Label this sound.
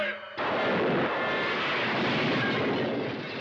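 ceiling collapse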